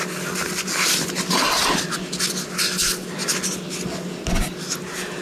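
Soft rustling and rubbing of a fabric wrapping sleeve as a small power brick is slipped out of it and handled, with one light knock about four seconds in. A faint steady hum lies underneath.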